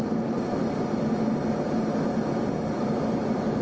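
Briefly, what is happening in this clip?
Steady cabin noise inside an Embraer ERJ-135 regional jet in descent: the even rush of airflow over the fuselage mixed with the hum of its two rear-mounted Rolls-Royce AE 3007 turbofans, with a faint high whine.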